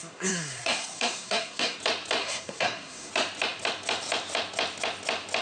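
Kitchen knife slicing a raw potato into thin slices on a plastic chopping board. Each cut ends in a crisp tap of the blade on the board, about three to four taps a second, with a short pause near the middle.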